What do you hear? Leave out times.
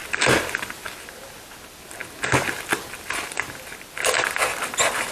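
Knife cutting and tearing open a plastic mail envelope to free the taped cardboard box inside: scattered rustling and crinkling with sharp rips and snaps.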